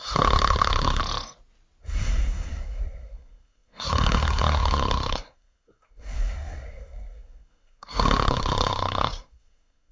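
A person snoring in a slow, regular rhythm: three loud snores about four seconds apart, each with a quieter breath between them.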